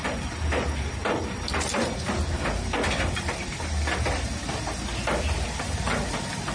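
Raw banana slices being dropped into hot oil in a steel wok, frying with irregular crackles and spits, over a low steady hum.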